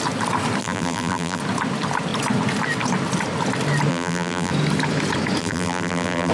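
Dog lapping water from a stainless steel bowl: a quick, irregular run of wet laps, about three or four a second.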